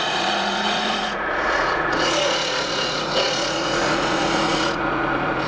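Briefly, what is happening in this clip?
Wood lathe spinning a black walnut blank while a handheld turning tool cuts it: a steady scraping hiss over the machine's hum, briefly broken several times as the tool comes off the wood.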